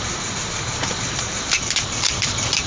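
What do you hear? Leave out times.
Eating a charcoal-grilled blue swimming crab by hand: irregular crisp cracks and crackles of shell being broken and picked apart, clicks of chopsticks, and chewing.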